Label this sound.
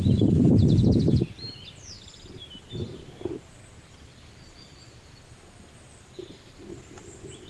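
dry leaves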